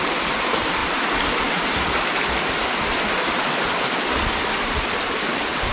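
Steady rush of a shallow rocky creek flowing beneath a footbridge, with a few low thumps, the loudest about five and a half seconds in.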